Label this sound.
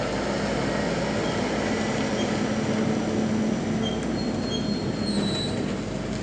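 truck engine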